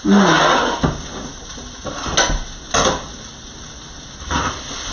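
Food sizzling as it fries in a pan on a cooktop: a steady hiss, with two sharp clicks about two and a half and three seconds in.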